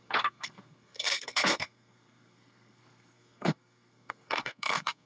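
Makeup products and their packaging being handled and set down: irregular short clicks and clacks, in small clusters with quiet gaps between them.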